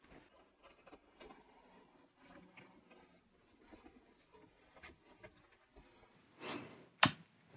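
Mostly quiet room with faint, scattered small knocks and clicks from handling a hand brace and auger bit. Near the end comes a short breathy rush, then one sharp click.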